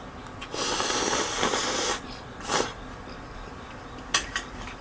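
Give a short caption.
Person slurping cup ramen noodles in several long, hissing slurps.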